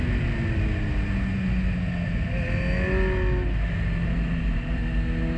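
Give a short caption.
Kawasaki Z900's inline-four engine through a full Akrapovic exhaust, heard on board while riding. The revs climb and drop again and again with throttle and gear changes.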